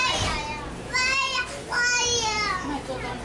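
Children's voices calling out three times in high, wavering tones, over a steady low hum of the standing train.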